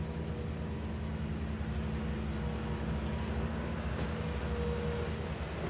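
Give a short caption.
Diesel engine of a tracked hydraulic excavator running steadily as it digs and loads: a continuous low drone with a faint steady whine above it.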